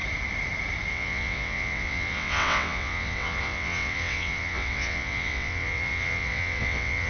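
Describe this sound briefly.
Steady high-pitched trilling of night insects at two constant pitches.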